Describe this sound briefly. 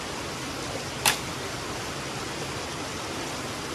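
Stream and river water gushing in a steady, even rush.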